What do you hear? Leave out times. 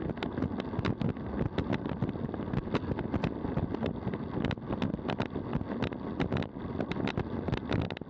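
DF velomobile rolling at about 42 km/h on asphalt: a steady rumble of tyre and road noise carried through the shell, dense with small clicks and rattles.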